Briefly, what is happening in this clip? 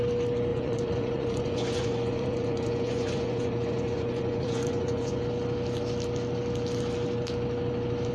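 A Brastemp 12 kg BWK top-loading washing machine spinning its basket loaded with jeans in a spin cycle: a steady motor whine over a constant low hum.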